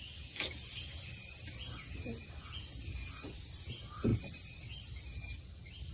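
A steady, high-pitched insect chorus, with faint short bird chirps. There is a soft thump about two-thirds of the way through.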